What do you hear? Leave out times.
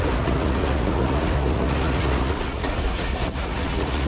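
Passenger train running at speed, heard from an open coach doorway: a steady rumble of the wheels on the rails, with scattered clicks.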